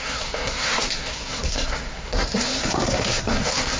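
Cardboard shipping box being handled and unpacked: scattered knocks and rustling as its flaps are worked and the contents shifted.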